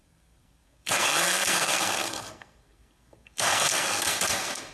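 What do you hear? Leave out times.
Honda Civic starter motor bench-tested off the car, jumped with a screwdriver across its solenoid terminals. Each time there is a crackle of sparking clicks as the solenoid throws the pinion out.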